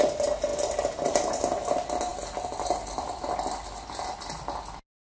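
Water poured from a large plastic water bottle splashing into the basins of a small model rock waterfall fountain. It gets gradually quieter, then the sound cuts off suddenly about four and a half seconds in.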